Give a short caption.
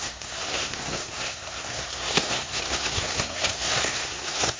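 Clear plastic wrapping crinkling and crackling as it is handled, pulled and torn open by hand.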